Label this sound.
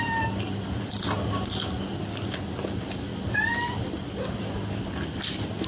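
animal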